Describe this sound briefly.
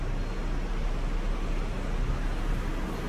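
City street traffic: a steady rumble of passing vehicle engines.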